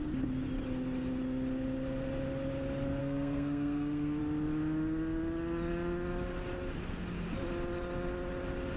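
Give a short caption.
Motorcycle engine heard from the rider's seat while riding at speed.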